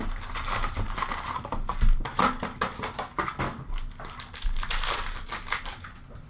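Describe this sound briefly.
Packaging of a hobby box of hockey trading cards being torn open by hand.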